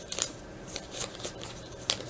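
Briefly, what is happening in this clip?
Trading-card pack and cards being handled: scattered soft crinkles and snaps of the foil wrapper and card stock, a dozen or so short ones.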